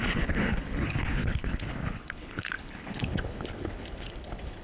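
Underwater sound picked up through a camera's waterproof housing: a low rumble of moving water with scattered sharp clicks and crackles, a few louder clicks coming close together about one and a half seconds in.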